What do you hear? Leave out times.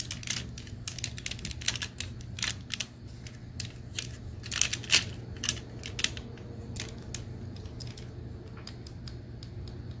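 Small, faint clicks and taps of plastic toy joints and parts as a Transformers Generations Skullgrin action figure's legs are bent and posed by hand. The clicks come irregularly, thicker in the first part and thinning out later.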